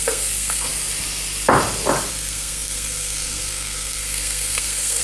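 Chopped onion sizzling in olive oil in a frying pan on a heat just below medium, a steady high hiss, with two short knocks about two seconds in.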